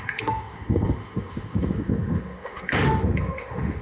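Low knocks and thumps of handling, then one loud slam about three seconds in: the trunk lid of a 2015 Honda Accord being shut.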